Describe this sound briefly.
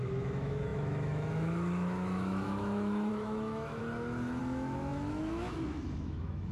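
A car engine accelerating hard away.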